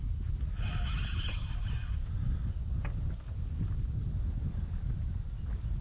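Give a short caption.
Wind rumbling on the microphone, with several short bursts of whirring from a spinning reel being cranked.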